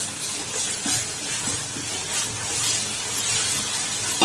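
Ginger-garlic paste frying in oil with browned onions, green chillies, coriander and mint in a metal pot: a steady sizzle, with a spoon stirring and scraping through the mixture.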